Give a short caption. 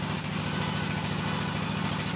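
Large vertical band sawmill running steadily as short logs are pushed through the blade: a constant low machine drone with the noise of the blade cutting wood over it.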